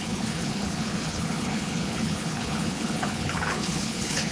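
A steady rushing noise over a low hum, with a few light clicks about three and four seconds in.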